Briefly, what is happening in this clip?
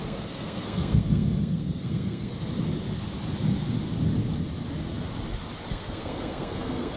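Thunderstorm at night: rain falling steadily.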